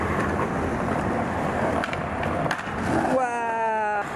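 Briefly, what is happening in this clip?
Skateboard wheels rolling over concrete pavement, a steady rumble with scattered sharp clacks of the board.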